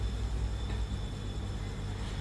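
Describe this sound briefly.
Steady low hum with a faint background hiss, the recording's room or microphone noise.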